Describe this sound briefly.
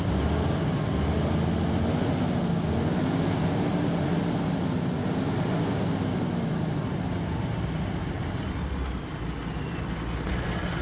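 MAN 19.361 truck's diesel engine idling steadily.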